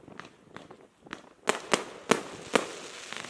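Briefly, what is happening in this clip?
A 50-shot, 1.2-inch consumer fireworks cake (Kometa P7711 Atomówka) firing single shots.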